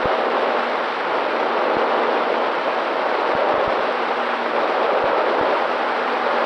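Airflow rushing over an in-flight RC plane's onboard camera, with the steady hum of its electric motor and propeller underneath. The sound dips in level for a moment near the end.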